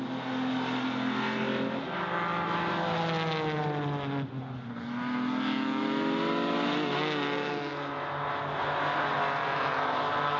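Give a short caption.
Classic racing cars' engines running hard on a circuit, the pitch climbing through each gear and dropping at the shifts, again and again.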